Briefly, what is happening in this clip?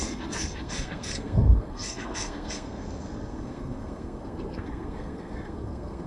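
Wind buffeting the microphone.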